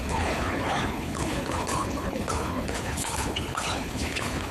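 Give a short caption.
Sharp pops of pickleball paddles striking the hard plastic ball, with ball bounces, coming at irregular intervals over indistinct voices of players.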